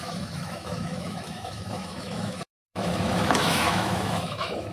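Noodles in a reduced, thickened curry broth simmering in a metal pot. After a short break in the sound about halfway through, a steel ladle stirs and scrapes through the noodles against the pot, louder, with a couple of sharp clicks.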